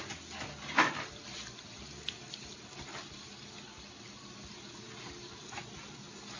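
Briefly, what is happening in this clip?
Cornbread batter balls deep-frying in a pot of hot oil: a steady bubbling sizzle.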